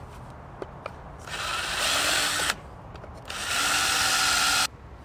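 Cordless drill boring into a black ABS pipe end cap, run in two bursts of a little over a second each; the second burst cuts off suddenly.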